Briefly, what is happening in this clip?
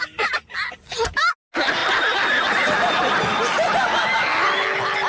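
A small child laughing hard in quick, high bursts.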